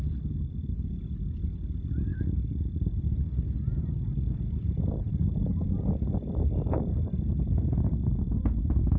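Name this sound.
rocket engine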